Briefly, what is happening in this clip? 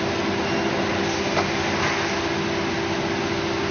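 Automated pallet conveyor and labelling line running with a steady machine hum made of several constant tones.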